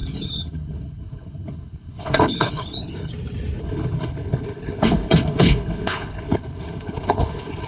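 Instant Pot lid being twisted open and lifted off the pot after a quick release: short high-pitched tones as the lid turns at the start and again about two and a half seconds in, then a few sharp knocks about five seconds in as the lid is handled and set down, with a lighter knock a couple of seconds later.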